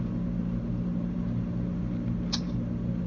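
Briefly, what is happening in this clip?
A steady low hum made of several even tones.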